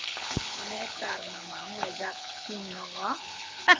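Fish sizzling as it fries in hot oil in a wok: a steady hiss with a click about half a second in and a voice in the background. Just before the end a child's voice and giggling break in loudly.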